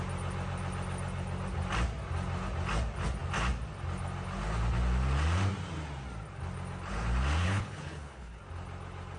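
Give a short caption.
First-gen Dodge truck's diesel engine idling.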